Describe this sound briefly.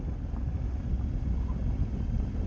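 Off-road motorcycle engine running while riding a gravel track, mixed with heavy wind buffeting on the microphone; a steady, even rumble.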